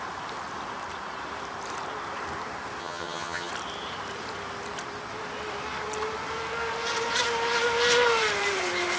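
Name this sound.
rc boat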